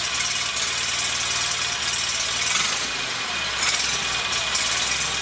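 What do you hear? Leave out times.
Wheel Horse 520H garden tractor engine idling steadily, run briefly after a fresh oil change to circulate the new oil.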